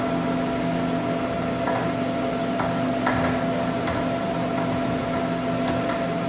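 Precision Matthews PM-935TV milling machine running with a steady hum, with a few faint light ticks.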